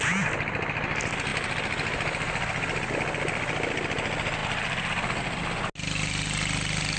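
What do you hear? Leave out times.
An engine running steadily.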